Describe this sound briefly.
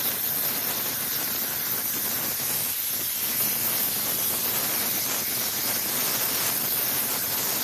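Everlast Power Plasma 82i plasma torch cutting half-inch steel plate: a loud, steady hiss.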